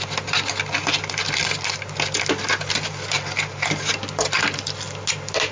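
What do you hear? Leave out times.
Thin plastic of a cut-up milk bottle crackling and clicking as it is bent and handled, with strips of masking tape torn and pressed onto it: irregular small crackles with a few short rasps.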